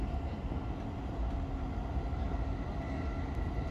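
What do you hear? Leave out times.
Electric commuter train running along the track, heard from inside the driver's cab.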